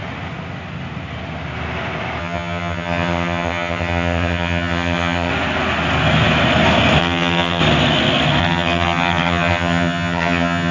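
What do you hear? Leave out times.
Heavy diesel trucks pulling uphill under load, engines running with passing traffic.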